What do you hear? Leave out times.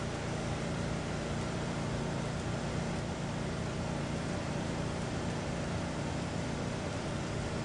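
Stick-welding arc crackling steadily as the electrode burns along a steel plate, over the steady drone of an engine running nearby.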